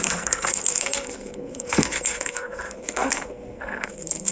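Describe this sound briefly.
Plastic snack bags and sweet wrappers crinkling as a hand moves the packets about, in irregular bursts with a few sharp crackles.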